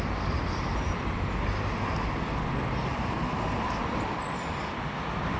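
Steady city street noise: a low rumble of road traffic passing on a busy avenue.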